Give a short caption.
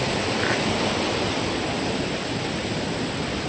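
Steady rush of a fast river running high over boulders, with a waterfall upstream.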